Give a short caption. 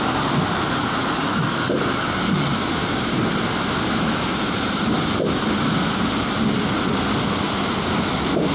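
Steady steam hiss from the GWR steam locomotives as the train starts away from the platform.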